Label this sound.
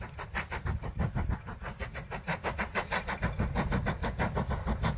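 steam train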